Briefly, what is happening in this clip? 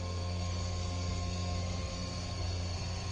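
CNC milling machine spindle running and a small end mill cutting aluminium: a steady machine whine with constant tones.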